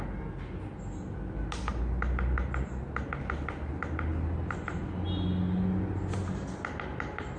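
Keypad of a Shanghai Rongde cargo-hold pressure alarm controller pressed again and again, each press giving a short beep, in quick runs of about five a second as the high-alarm setting is stepped up. A low steady hum runs underneath.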